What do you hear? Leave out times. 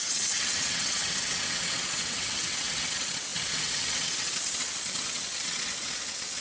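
Oxy-fuel cutting torch on a Victor DC2400 pattern-tracing machine hissing steadily as its oxygen jet cuts through 5/8-inch steel plate.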